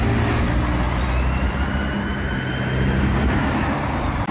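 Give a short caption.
Road traffic.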